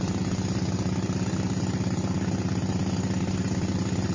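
Pump boat's engine running steadily close by, a rapid even knocking beat.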